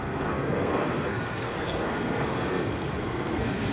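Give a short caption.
Airbus A350-900 jet engines, a broad roar growing steadily louder as the airliner comes in to land and rolls out on the runway.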